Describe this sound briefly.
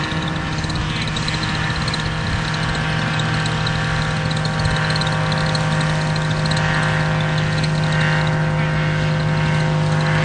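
Paramotor engine and propeller of a powered paraglider running steadily at takeoff power.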